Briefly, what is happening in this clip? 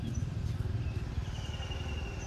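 Outdoor ambience.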